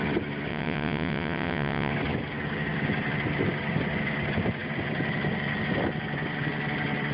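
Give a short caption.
Small engine of a tamping rammer (jumping-jack compactor) running steadily at speed, with rapid pounding strokes as it compacts backfill.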